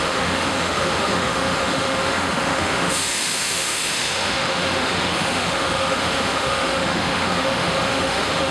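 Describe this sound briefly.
Steady drone of running factory machinery.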